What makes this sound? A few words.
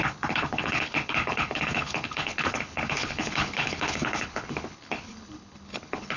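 stirring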